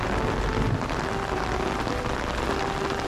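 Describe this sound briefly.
Rain falling steadily, a continuous even hiss of rain on surfaces.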